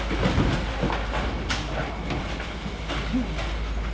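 Irregular knocks and clatter of fish, ice and plastic bins being handled, over a steady low engine hum.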